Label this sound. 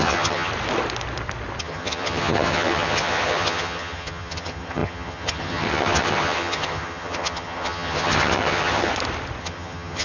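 waves and campfire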